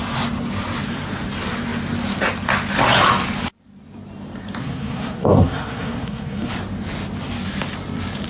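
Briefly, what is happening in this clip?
A hand squeezing and mixing soft, crumbly shortbread dough in a bowl: faint squishing.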